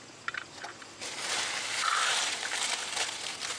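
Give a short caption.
Diving beetles being washed in a plastic colander over a metal basin of water.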